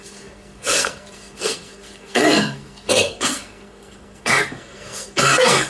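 A person coughing repeatedly, about seven hard coughs in a few clusters, the loudest about two and a half and five and a half seconds in: coughing brought on by the burn of an extremely hot chili-pepper chip.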